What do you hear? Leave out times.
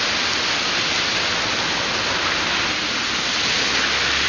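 Heavy rain pouring onto wet city streets, a steady hiss of water on pavement, with the level jumping abruptly several times between takes.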